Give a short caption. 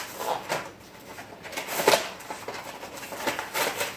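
Clear plastic blister packaging and its cardboard backing being handled and pulled open, crinkling and rustling in irregular bursts of crackle.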